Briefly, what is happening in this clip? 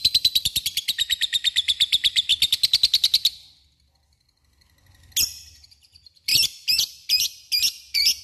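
Lovebird singing its 'ngekek'.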